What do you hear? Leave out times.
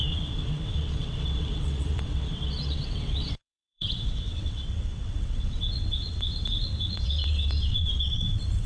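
Wild songbirds singing: many short chirps and trills, over a steady low hum.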